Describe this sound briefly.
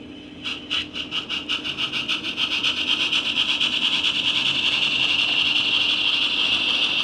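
On30 model steam train pulling away: two short tones.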